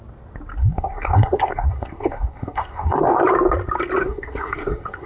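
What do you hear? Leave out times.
Ginger beer poured from a glass bottle into a glass jar of ice cubes, gurgling and splashing, with ice cubes clicking and cracking as the liquid hits them.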